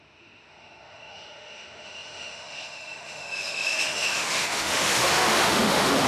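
An F-35 fighter's jet engine as the jet comes in to land on a carrier deck. A steady high whine grows louder over several seconds into loud, full jet noise as the aircraft passes close, then cuts off abruptly near the end.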